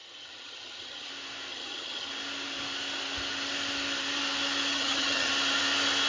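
Electric blender running steadily with a motor whine, growing louder, then switched off near the end, its motor pitch falling as it spins down. It is blending fruit for a smoothie.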